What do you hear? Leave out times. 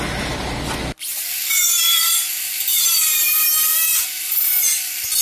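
Sheet metal of a Jeep CJ7's inner fender being cut with a saw.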